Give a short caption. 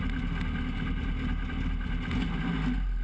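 Race truck's engine idling steadily, heard from inside its cab.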